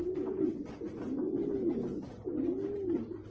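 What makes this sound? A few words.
pigeon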